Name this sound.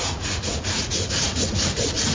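charcoal stick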